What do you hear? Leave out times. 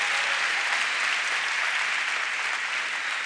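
A large audience applauding.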